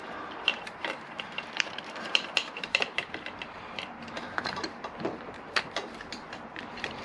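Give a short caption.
Irregular light clicks and knocks of a motorcycle's plastic left-hand switch gear being worked loose and handled on the handlebar clip-on.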